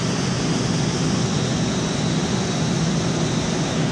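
Seoul Metro Line 2 electric train standing at the platform with its doors open, its onboard equipment giving a steady mechanical drone and hiss.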